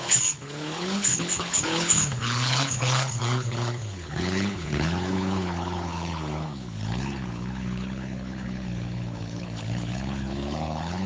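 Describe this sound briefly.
Suzuki Katana 4x4 with a 1600cc turbo engine revving hard as it churns up a muddy rut, the engine note rising and falling repeatedly with the throttle.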